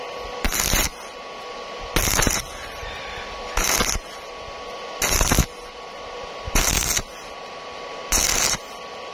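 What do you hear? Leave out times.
Stick-welding arc from a 2.0 mm E6013 electrode at 55 amps, struck and broken again and again to lay short stitch welds on thin square steel tube.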